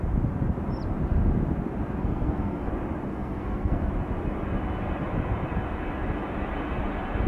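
Boeing 727-200's three Pratt & Whitney JT8D turbofans at takeoff power as the jet rolls down the runway and lifts off. A steady low rumble, with a thin whine coming up near the end.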